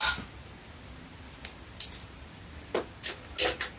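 A handful of sharp metallic clicks of a wrench being fitted and worked on a 10 mm rocker-cover bolt of a Honda CG125 engine, the loudest just after the start and the rest bunched near the end.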